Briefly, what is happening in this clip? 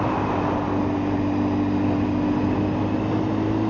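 Motorcycle engine running at road speed, its note rising and falling slowly as the throttle changes through the bends, over a steady rush of wind on the microphone.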